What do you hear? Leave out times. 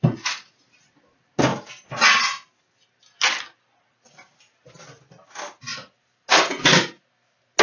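A hobby box of trading cards and its packs being handled and opened by hand: an irregular run of short crinkles, clicks and knocks of cardboard and wrapper.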